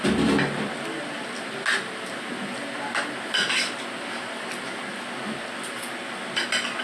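Metal spoon clinking against a ceramic bowl of rice during a meal. It gives a handful of scattered sharp clinks, the loudest about two seconds in and three and a half seconds in, with a pair more near the end.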